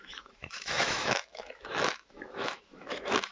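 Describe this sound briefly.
Close-miked biting and chewing of frost-coated ice chunks: a continuous run of crisp, irregular crunches, with louder bites now and then.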